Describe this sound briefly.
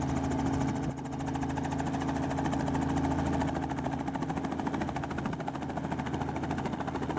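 Light two-bladed helicopter running on the ground.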